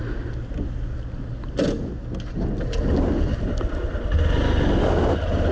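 Honda SP125 motorcycle's single-cylinder engine running with a steady low pulse, getting louder from about four seconds in, with a short click about one and a half seconds in.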